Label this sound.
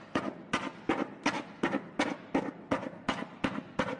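snare drum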